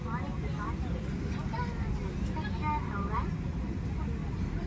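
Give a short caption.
Steady low rumble inside the cabin of a Boeing 737 moving slowly on the ground, with indistinct voices talking underneath.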